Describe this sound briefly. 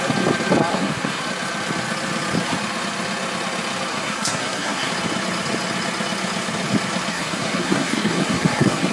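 Truck engine idling steadily.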